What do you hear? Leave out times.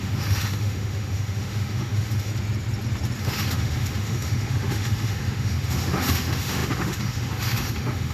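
Bus engine and road noise heard from inside the moving bus: a steady low rumble with scattered rattles and knocks.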